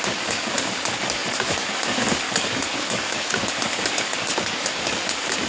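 Rain falling: a steady hiss with many irregular drops tapping close by.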